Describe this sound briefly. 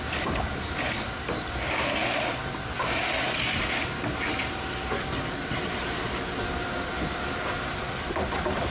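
Large gypsum drywall sheets being handled and slid against a stacked pile.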